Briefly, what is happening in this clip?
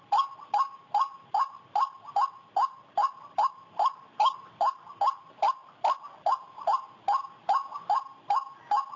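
White-breasted waterhen calling its monotonous 'ruak-ruak'.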